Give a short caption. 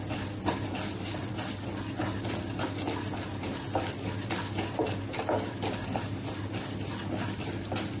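Chana dal and urad dal frying in a little oil in a nonstick pan, stirred with a wooden spatula: a light sizzle under the scrape of the spatula and the clicking of the lentils against the pan.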